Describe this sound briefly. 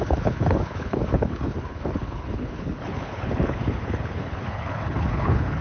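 Wind buffeting the microphone of a moving vehicle, over the steady low hum of its engine.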